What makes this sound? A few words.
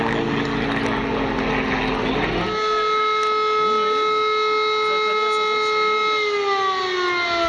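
siren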